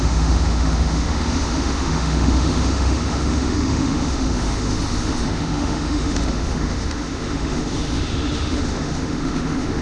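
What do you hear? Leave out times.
Steady rumble of diesel buses and city traffic close by, mixed with wind rushing on the microphone and tyre hiss on the wet road from a moving bicycle.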